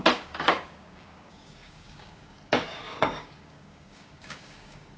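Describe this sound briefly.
Kitchenware clattering.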